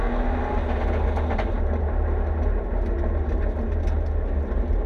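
Inside the bare, stripped cabin of a Mitsubishi Lancer Evolution X rallycross car at speed: its turbocharged 2.0-litre four-cylinder running with a heavy steady rumble, while loose stones tick and clatter against the body in sharp, scattered hits, thickest near the end.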